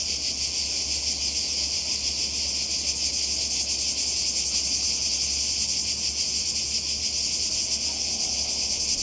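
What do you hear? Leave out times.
A dense chorus of cicadas, a steady high-pitched buzz that keeps on without breaks.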